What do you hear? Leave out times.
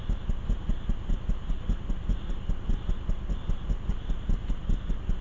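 Storm rain and wind heard from indoors behind a window: a steady low rumble made of a dense, fast flutter of soft thumps.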